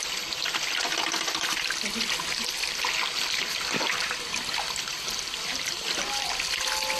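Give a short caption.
Tap water running over hands being washed under a faucet, with irregular splashing as the hands rub together.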